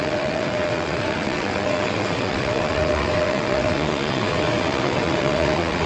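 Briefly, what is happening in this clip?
Electric ride-on toy jeep running, a steady motor whine that drops out briefly a few times over the rumble of its plastic wheels rolling on a tile floor.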